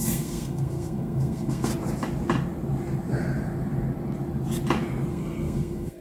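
Fingers handling small plastic model kit parts over a paper sheet: faint rustling and a few light clicks, over a low steady hum.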